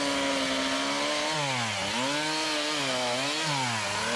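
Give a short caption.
Two-stroke Stihl chainsaw cutting through ash logs.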